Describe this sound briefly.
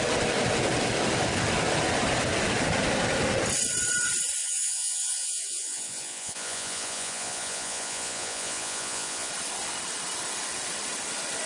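Horizontal band saw mill sawing through a large log, a steady mechanical sawing noise.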